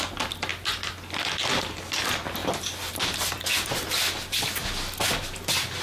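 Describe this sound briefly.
Irregular crunching and crinkling from walnut pieces being eaten out of a plastic snack bag.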